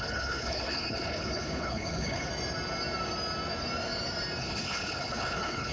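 Train wheels squealing on the rails as a Union Pacific SD70ACe-led passenger train rolls slowly past close by. The squeal is a steady set of high shrill tones that waver slightly, over the train's loud running noise.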